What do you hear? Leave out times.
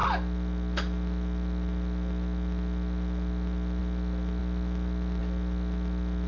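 Steady, loud electrical hum throughout.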